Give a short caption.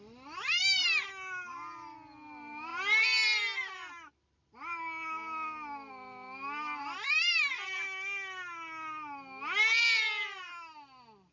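Two domestic cats yowling at each other in a standoff before a fight.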